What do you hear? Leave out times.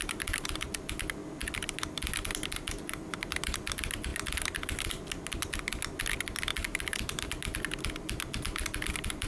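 Typing at normal speed on an Akko ACR Pro Alice Plus Alice-layout mechanical keyboard. It has stock Akko Crystal switches, a polycarbonate plate, gasket mounting and ASA-profile keycaps. The keystrokes come as a fast, continuous patter of clacks with a few brief pauses.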